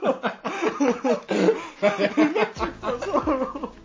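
Two men laughing heartily, then a single sharp clink of two drinking glasses touched together in a toast just before the end.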